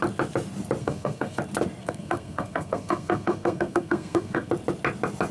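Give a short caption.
Kitchen knife chopping hard-boiled egg whites on a wooden cutting board.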